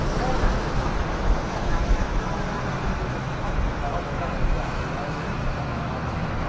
Outside the convenience store, Traffic Sound
Sony PCM D50+ Soundman OKM II